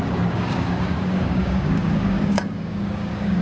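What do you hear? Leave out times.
Steady background noise of a busy street market, with a continuous low hum like nearby traffic or an engine.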